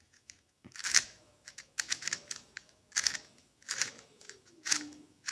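Plastic twisty puzzle, the Z-Vulcano, being turned by hand: its pieces clack and click in a series of short rattling turns, starting about half a second in.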